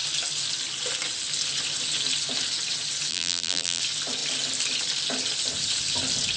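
Taki fish (spotted snakehead) frying in hot mustard oil in a pan, a steady sizzle throughout, with a few soft knocks of a wooden spatula moving the fish.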